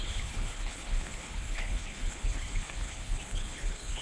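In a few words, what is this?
bird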